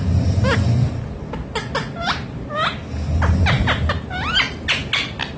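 A green parakeet chirps and squeaks in a rapid series of short calls, each with a quick bend in pitch, coming faster and louder in the second half. The bird is giving courtship chatter.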